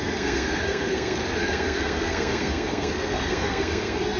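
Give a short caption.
Freight cars rolling past at close range: a loud, steady rumble of steel wheels on rail with a rhythmic clickety-clack as the trucks cross the rail joints.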